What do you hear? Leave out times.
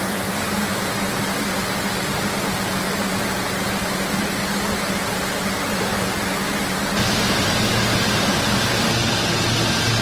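Yarn-spinning machinery in a mill running steadily: the dense whirring hiss of many spinning spindles, with a steady low hum.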